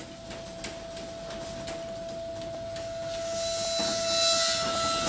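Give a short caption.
Live noise improvisation: a steady sustained tone with scattered clicks.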